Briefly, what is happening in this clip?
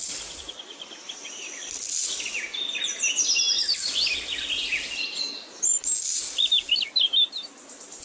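Birds chirping and calling.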